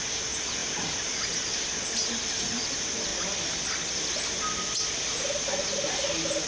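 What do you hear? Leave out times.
Rainforest ambience: a steady high insect drone.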